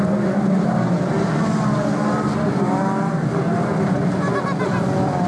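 A pack of 2-litre Ford Mondeo banger racing cars running and revving together around a shale oval, a steady loud mass of engine noise with pitches that rise and fall as the cars accelerate and lift off.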